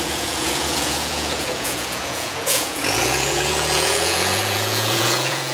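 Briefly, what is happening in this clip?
Old school bus engines revving hard and running at high revs as the buses ram each other.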